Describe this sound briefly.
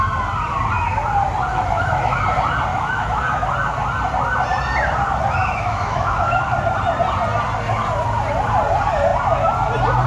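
Fire truck siren wailing, its pitch rising quickly and falling slowly over and over.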